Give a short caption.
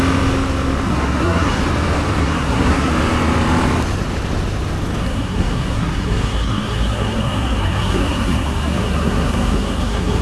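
BMW R 1250 GS boxer-twin engine accelerating through the gears, its pitch rising under throttle and dropping back at each upshift, several times over, with steady wind rush.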